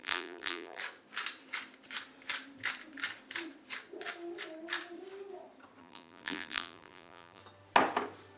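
Hand-twisted pepper mill grinding pepper: a quick, even run of ratcheting clicks, about three a second, that stops about five and a half seconds in. A single loud knock comes near the end.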